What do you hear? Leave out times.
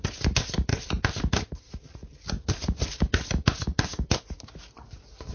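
Oracle card deck being shuffled by hand: a fast, irregular run of card clicks and flicks with short pauses.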